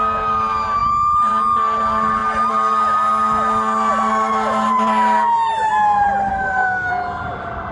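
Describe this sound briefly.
Fire truck sirens on a code 3 response: a siren winds slowly down, climbs back up, holds and winds down again.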